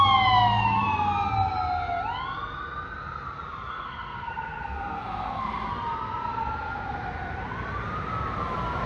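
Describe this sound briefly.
Ambulance siren going by on Code 3.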